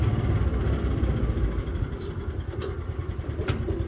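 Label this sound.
motorcycle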